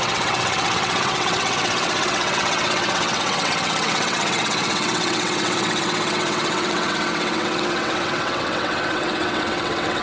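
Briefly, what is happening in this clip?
1953 Steyr 280 tractor's four-cylinder diesel engine running steadily under load while pulling a plough.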